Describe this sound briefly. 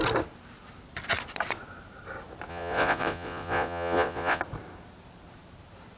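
Cast aluminium ingots being handled and set down on a stack on a workbench.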